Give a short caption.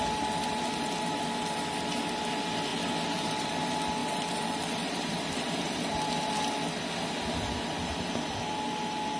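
Homemade bottle vacuum cleaner powered by a computer cooling fan, running steadily as it sucks up wheat grains: a steady high whine from the fan over a rush of air.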